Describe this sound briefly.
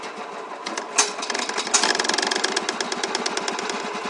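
A click.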